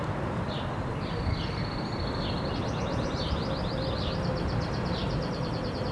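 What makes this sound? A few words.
bird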